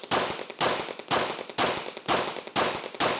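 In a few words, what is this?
pistol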